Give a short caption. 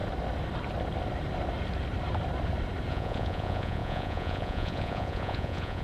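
Steady wind noise buffeting the microphone over open water.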